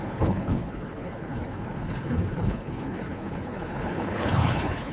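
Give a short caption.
A car driving through town, with steady road and engine noise.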